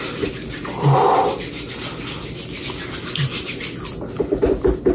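A man's short pained whimper about a second in, a reaction to the burn of extremely spicy noodles, then a rapid run of short clicks near the end.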